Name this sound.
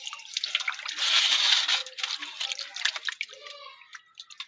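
pouring water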